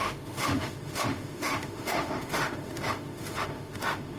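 Chef's knife chopping parsley finely on a wooden cutting board: the blade knocks on the board about twice a second, nine or so strokes with a short pause about three seconds in.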